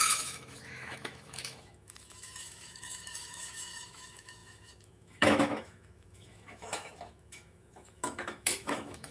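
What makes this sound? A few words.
pressure cooker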